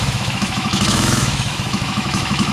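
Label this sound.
minibike engine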